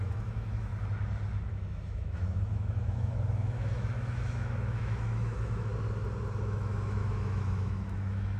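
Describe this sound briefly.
Heavy diesel engines of dump trucks and bulldozers running under load, the engine note stepping up and down several times as they rev and ease off.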